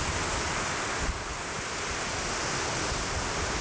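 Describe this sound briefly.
Wind blowing across the microphone: a gusty low rumble over a steady rushing hiss.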